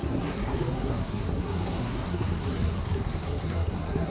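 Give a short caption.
Airbus A320 touching down and rolling out on the runway, heard from inside the cabin.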